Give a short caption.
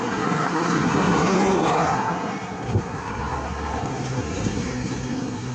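A motor vehicle driving past on the road.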